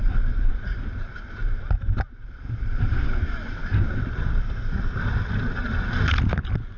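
Whitewater rapids rushing against an inflatable raft, with a low rumble of wind and water buffeting the microphone and a few sharp knocks. Near the end a wave breaks over the raft's tube in a loud surge of splashing as the raft tips up to flip.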